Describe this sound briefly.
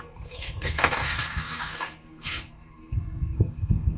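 Handling noise from cloth and thread.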